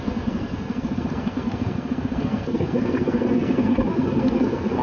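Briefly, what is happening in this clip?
Scuba diver breathing through a regulator.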